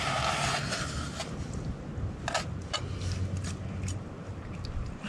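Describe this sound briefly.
Kitchen knife scraping and slicing through raw fish fillets on a plastic cutting board, with a few sharp taps of the blade against the board.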